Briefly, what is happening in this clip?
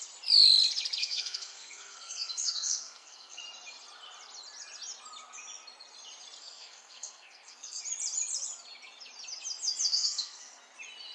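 Several small birds chirping and singing in overlapping short calls and trills.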